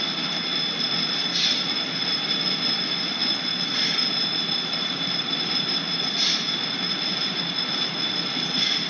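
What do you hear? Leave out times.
Overhead line-shaft belt drive running.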